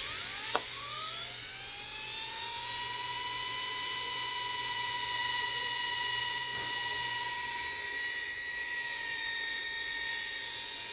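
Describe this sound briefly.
Dynabrade 51700 air-powered pencil grinder running free with no load.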